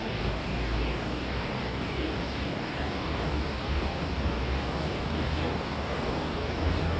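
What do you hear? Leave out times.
Steady splashing of a plaza fountain's water jets.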